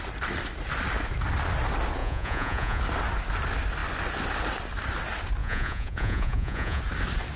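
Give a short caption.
Skis sliding and scraping over firm snow scattered with dirt and forest debris, a continuous hiss that swells and eases through the turns, with wind rumbling on the microphone.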